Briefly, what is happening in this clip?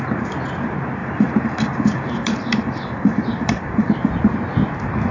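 A dog gnawing and biting at a large chunk of old wood: scattered small irregular crunches and knocks.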